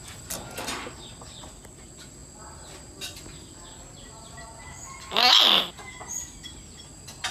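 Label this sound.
myna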